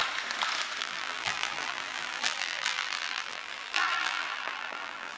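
Ice hockey skates scraping and carving on the ice, with sticks and the puck clacking in short sharp knocks, during a small-area game. A brief steady tone cuts in about three and a half seconds in.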